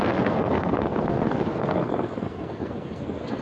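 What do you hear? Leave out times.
Small motorcycle running along a dirt road, with wind rushing over the microphone.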